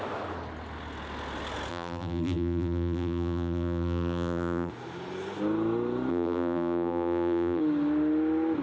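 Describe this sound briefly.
Ferrari 488 Pista's twin-turbo V8 accelerating hard, its pitch climbing steeply and dropping sharply at each of two quick upshifts.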